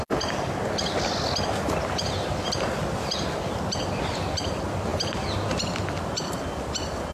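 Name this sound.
bird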